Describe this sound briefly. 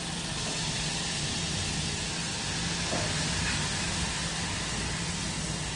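Food sizzling in a hot pan on a stove: a loud sizzle that starts suddenly and slowly dies down.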